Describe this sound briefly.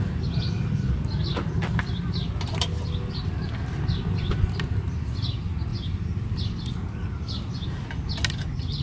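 Wood fire burning in a brick-and-clay stove, with a low steady rumble and a few sharp crackles. Small birds chirp over it in short repeated calls.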